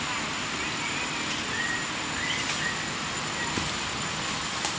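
Outdoor forest ambience: a steady hiss with a thin, high, steady tone, a few short, faint chirps and a couple of faint clicks.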